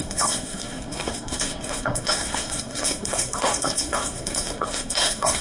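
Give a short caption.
A steel spoon stirring a thick, coarse moong dal pakoda batter in a ceramic bowl: irregular clinks and scrapes of the spoon against the bowl.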